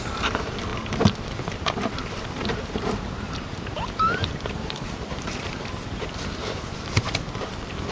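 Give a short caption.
Soft rustling and scattered light taps as 17-day-old Ragdoll kittens crawl and tussle on a blanket.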